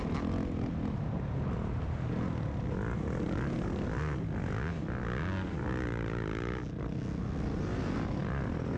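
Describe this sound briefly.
Motocross dirt bike engine running hard on the track, its pitch rising and falling over and over as the rider accelerates and shifts.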